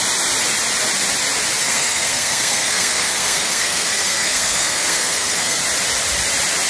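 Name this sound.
waterfall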